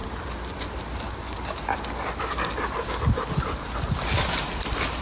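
Dog panting softly, with faint rustles and small clicks around it.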